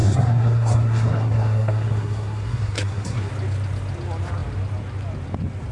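Modified Mazda RX-7 engine idling with a steady low drone that grows fainter toward the end.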